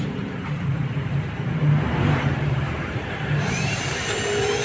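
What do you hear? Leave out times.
Cordless drill/driver running on a van seat back while a headrest is fixed with screws.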